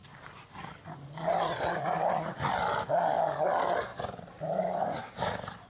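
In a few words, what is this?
dog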